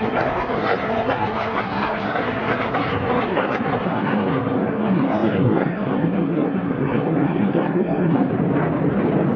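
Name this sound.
fighter jet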